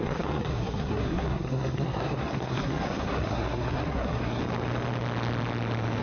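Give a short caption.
Motors and propellers of a 3DR Quad-D quadcopter humming steadily in flight, heard from the GoPro mounted on the drone, over a dense rush of air noise.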